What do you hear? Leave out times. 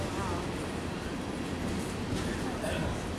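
Empty coal hopper cars of a freight train rolling past, a steady rumble of steel wheels on rail with a few sharp clicks.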